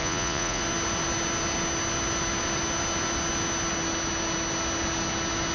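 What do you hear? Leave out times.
Bixler 3's electric motor and pusher propeller running at a steady cruise throttle: a steady hum made of several even tones over a rush of wind on the onboard camera.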